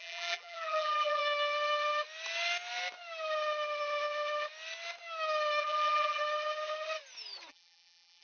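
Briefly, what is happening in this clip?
Electric random orbital sander running with a high motor whine. Its pitch dips and recovers several times as it is pressed and eased.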